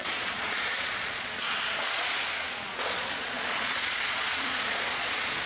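Ice skate blades scraping and carving the rink ice in a run of hissing strokes, several starting abruptly, over the open noise of an indoor hockey rink.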